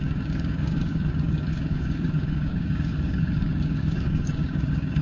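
A fishing boat's outboard motor running steadily at low trolling speed, a constant low hum with no change in pitch.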